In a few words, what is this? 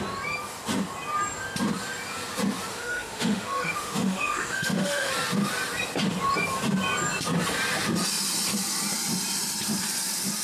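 steam locomotive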